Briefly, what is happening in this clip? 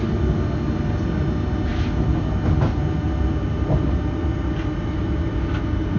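Interior of a moving SNCF Z 20500 double-deck electric train: a steady rumble of wheels on rail with a faint motor whine that rises slowly in pitch. A few knocks from the rails.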